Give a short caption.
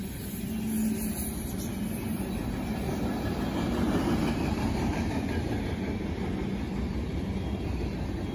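Freight cars of a long manifest train rolling past, their steel wheels running on the rails in a steady rumble and clatter.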